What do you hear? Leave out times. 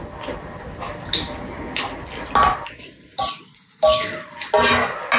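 Plastic ladle knocking and scraping in a pan of beef stew and against a plate as stew and sauce are spooned over rice, with wet, dripping sounds.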